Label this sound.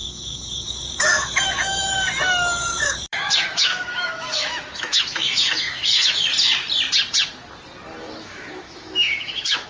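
rooster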